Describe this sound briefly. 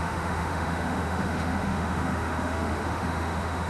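Ingersoll Rand CM470 crawler drill rig's diesel engine running steadily while the hydraulic drill mast and boom are moved.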